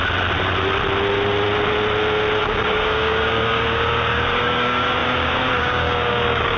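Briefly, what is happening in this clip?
Honda CBR250RR's 250 cc inline-four engine at high revs under racing load. Its note rises and falls with the throttle and breaks off sharply several times, at gear changes. Heavy wind rush on the onboard microphone runs under it.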